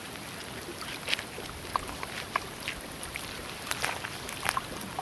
Freixiosa, Portugal
Freixiosa, Miranda do Douro, Portugal. Mapa Sonoro do Rio Douro Douro River Sound Map
19 February 2014, ~08:00